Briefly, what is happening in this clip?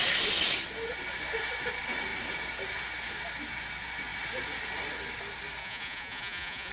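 Loud steady hiss of gas rushing out of a nitrous oxide (laughing gas) cylinder as its valve is opened.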